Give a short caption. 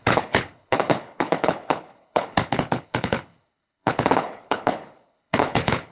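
Roman candles firing, a string of sharp pops.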